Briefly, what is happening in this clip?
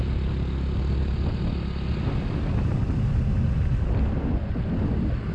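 Motorcycle engine running steadily while riding along a road, heard from on the bike, with a low rumble of wind and road noise.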